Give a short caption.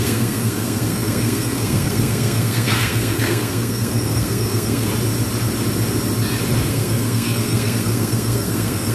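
Steady, loud drone of shop machinery with a constant thin high whine over it. A few sharp knocks come now and then.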